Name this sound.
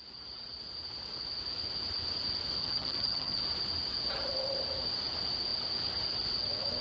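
animal call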